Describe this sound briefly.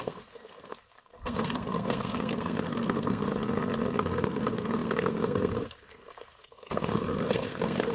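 Scattered crunching steps in dry leaf litter.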